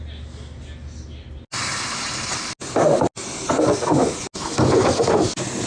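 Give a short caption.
Running tap water and plastic fridge bins and shelves being handled and knocking together, in short clips with abrupt cuts between them.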